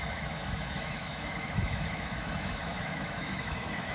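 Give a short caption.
Brazing torch flame hissing steadily against copper refrigerant pipe, with an unsteady low rumble underneath.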